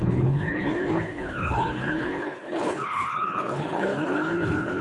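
Mercedes-AMG car accelerating hard, heard from inside the cabin: the engine's pitch rises and falls in repeated sweeps, and a high, steady tyre squeal joins about halfway through.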